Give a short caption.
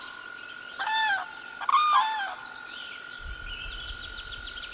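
Common cranes trumpeting.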